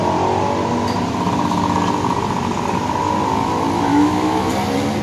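Road traffic: vehicle engines running and passing in a steady mix, with a slight swell about four seconds in.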